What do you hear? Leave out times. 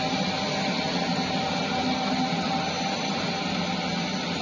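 Wet-type wire drawing machine running: a steady machine drone with several constant pitched tones, low and high.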